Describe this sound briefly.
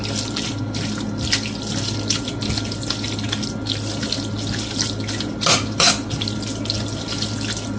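A metal spoon stirring wet collard greens into cabbage in a stainless steel pan, with soft wet stirring sounds and sharp clinks of the spoon on the pan.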